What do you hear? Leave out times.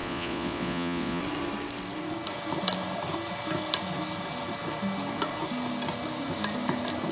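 Onions and red chilli paste sizzling as they fry in a stainless steel pressure cooker, stirred with a wooden spatula.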